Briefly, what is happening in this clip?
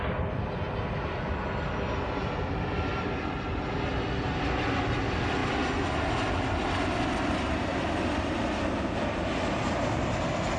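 Jet engines of airliners on final approach passing low overhead: a steady, loud jet noise with a high whine.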